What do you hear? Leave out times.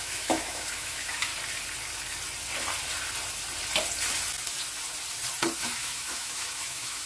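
Shrimp, mushrooms and cherry tomatoes sizzling steadily in olive oil in a frying pan, with about five short clicks of a spatula against the pan as the food is stirred.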